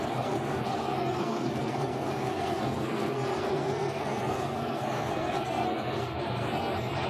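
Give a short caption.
Several wingless sprint cars racing on a dirt oval, their engines running loud and continuous, the pitch rising and falling as the cars go through the turns and down the straights.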